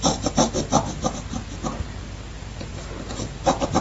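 Pencil scratching on paper as a curved line is drawn along a clear plastic curved ruler. It comes as a quick run of short, faint strokes for about the first second and a half, eases off, then a few more strokes come near the end.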